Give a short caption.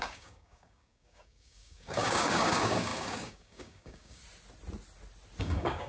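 White towels being loaded by hand into the drum of a front-loading washing machine: soft knocks and thuds against the drum and door, with fabric rustling.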